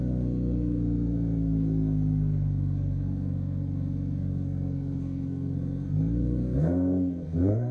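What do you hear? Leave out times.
Infiniti Q60's custom dual exhaust idling steadily.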